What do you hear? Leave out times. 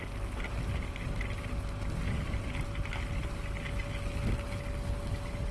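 Motorcycle running at highway speed in heavy rain: a steady rumble of engine, wind and spray, with rain crackling against the microphone and a faint steady hum.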